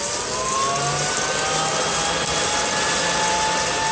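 Aillio Bullet coffee roaster's cooling tray running on a freshly dropped batch of roasted beans: a steady rush of fan air with faint whines that slowly rise in pitch.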